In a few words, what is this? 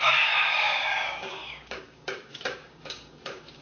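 paper cups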